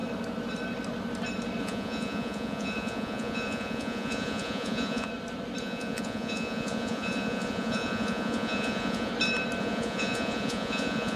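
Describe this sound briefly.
EMD GP9 diesel locomotive with a 16-cylinder 567 engine, running as it pulls passenger cars slowly past, growing louder as it draws near.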